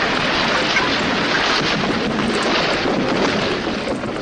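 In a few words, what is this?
explosion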